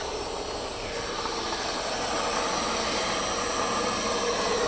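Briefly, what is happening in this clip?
Patterson-Kelley V-blender's electric drive running with a loud mechanical rattle as the stainless steel V-shell turns.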